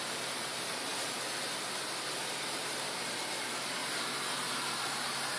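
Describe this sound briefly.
Tecnam P92 ultralight's piston engine and propeller running steadily in flight, heard inside the cockpit together with the rush of airflow.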